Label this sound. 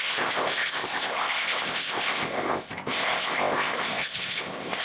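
spray gun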